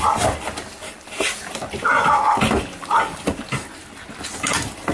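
Feral-dog puppies gnawing raw duck meat and bones, with scattered sharp clicks of chewing and crunching. A puppy gives a few short cries, about 2 s in, about 3 s in and near the end.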